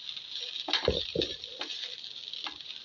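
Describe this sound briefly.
Shallots and ginger sizzling faintly in hot oil in a frying pan.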